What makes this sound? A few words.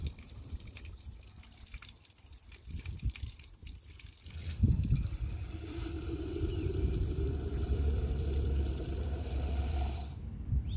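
water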